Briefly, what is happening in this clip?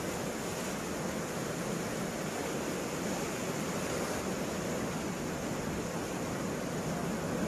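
Sea surf washing and breaking against a rocky shore below a cliff: a steady, even rush of waves.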